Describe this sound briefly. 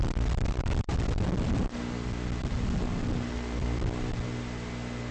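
Small ET115 FPV quadcopter's electric motors and propellers buzzing loud and close, with a steady high tone over them.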